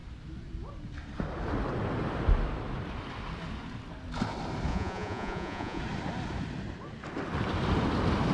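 Small sea waves breaking on a sandy beach and washing up the shore. The surf swells twice, about a second in and again near the end.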